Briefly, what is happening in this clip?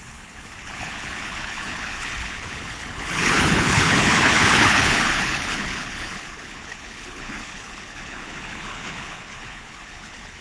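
Small waves breaking and washing up a sandy beach.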